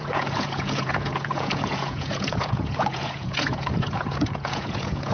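Fishing net hauled in by hand over the side of a small boat: water splashing and dripping, wet net and line scraping on the gunwale in many short irregular clicks and knocks, over a steady low hum.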